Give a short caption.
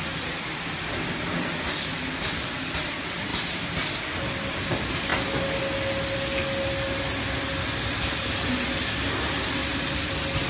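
Automatic liquid bottle filling and capping line running: a steady mechanical din with a constant hiss of air.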